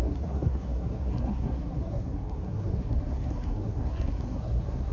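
Steady low rumble of a car driving on the highway, tyre and road noise with the engine, heard from inside the cabin.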